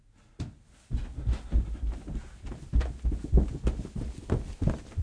FX Footsteps Upstairs 01
walk, footstep, foley, step, steps, shoe, foot, footsteps